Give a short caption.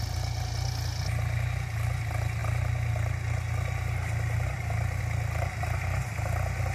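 Iseki 35 tractor's diesel engine running steadily under load while pulling a six-disc plough through dry field soil.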